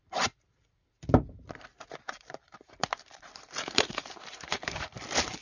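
Cellophane shrink-wrap on a blaster box of trading cards crinkling and tearing as it is peeled off, a dense crackle from about three seconds in. A single sharp knock comes just over a second in.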